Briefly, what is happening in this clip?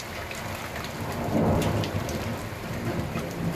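Steady rain falling through a thunderstorm.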